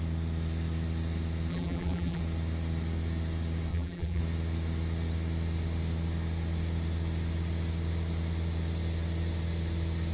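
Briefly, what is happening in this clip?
Steady drone of a light propeller airplane's engine and propeller in cruise, heard inside the cabin: a strong low hum with several even tones above it that do not change.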